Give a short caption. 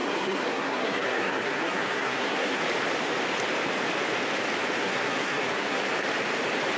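Mountain trout stream's water running, a steady even rush with no breaks.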